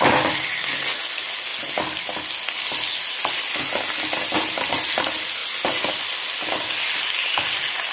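Marinated chicken pieces sizzling in hot oil in a kadai, with frequent short taps and scrapes of a wooden spatula stirring them.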